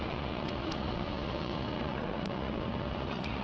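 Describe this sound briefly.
Anyang hydraulic open-die forging press running: a loud, steady machinery drone with a constant whine and scattered sharp ticks.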